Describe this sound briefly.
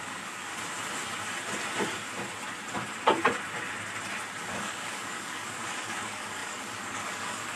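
Chicken, vegetables and sauce sizzling steadily in a non-stick frying pan.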